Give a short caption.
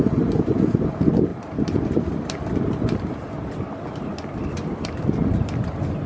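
Wind buffeting the microphone from the open side of a moving resort shuttle cart, in uneven gusts, with a few sharp knocks and rattles as the cart runs over paving.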